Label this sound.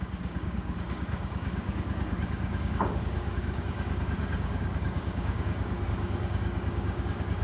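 sawmill engine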